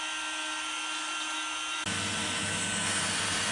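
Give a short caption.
The rotary-tool spindle of a small 3D-printed CNC mill running at a steady high whine while its fine bit carves a relief into wood.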